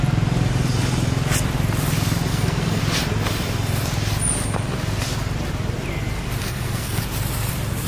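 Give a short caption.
A steady low motor hum, like an engine running nearby, fading slightly, with a few faint clicks.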